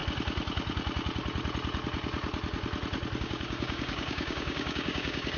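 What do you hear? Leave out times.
Yanmar two-wheel hand tractor's single-cylinder diesel engine running steadily under load as it drags a harrow through a flooded rice paddy, with a rapid, even chug.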